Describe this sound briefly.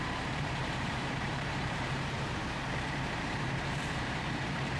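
Fire engine's diesel engine running steadily: a loud, even drone with a faint, high, steady whine above it.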